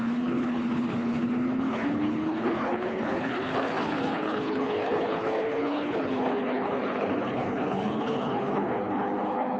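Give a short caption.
Two drag-racing muscle cars launching off the starting line. The engines are held at a steady rev.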